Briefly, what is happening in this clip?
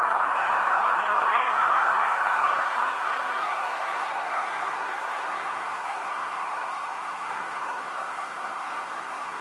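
Model diesel train running past at close range: a steady running noise that grows louder as the locomotives approach and pass.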